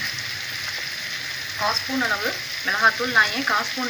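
Onions, tomatoes, chillies and whole spices frying in hot oil in a pot, with a steady sizzle. From about two seconds in, a person's voice talks over the sizzling.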